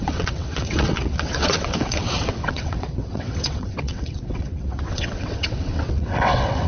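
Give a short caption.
Close-up chewing of a soft frosted doughnut.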